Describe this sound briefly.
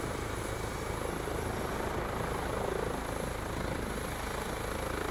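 Eurocopter EC135 helicopter running on the pad, with the rotor turning and a high turbine whine.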